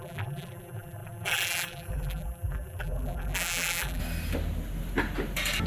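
Pneumatic impact wrench (wheel gun) on a rally car's wheel nut, firing in two short bursts about two seconds apart, over a steady low hum.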